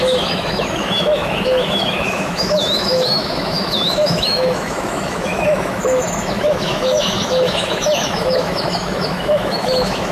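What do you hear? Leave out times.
Many small birds chirping and trilling over the steady rush of a shallow stream running over rocky cascades.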